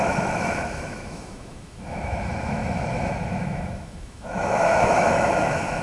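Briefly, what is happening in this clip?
A person breathing slowly and audibly while holding a deep standing forward fold, with long in-breaths and out-breaths alternating, about four full breaths.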